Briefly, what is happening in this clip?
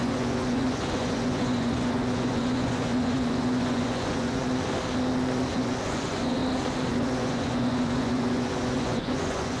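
RC plane's motor and propeller heard from a camera mounted on the plane, a steady hum with a high whine over rushing air.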